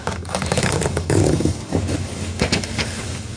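Fingers picking and scratching at a label stuck on the plastic case of a portable DVD player: a run of light clicks, a brief scraping rustle about one and a half seconds in, one more click near three seconds, then quieter.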